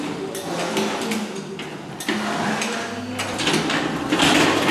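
Scraping and knocking of a loaded Magliner appliance hand truck being worked up stairs, louder about two seconds in and again near the end.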